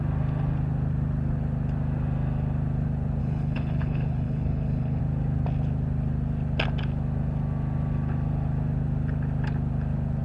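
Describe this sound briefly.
An engine running at a steady idle-like drone.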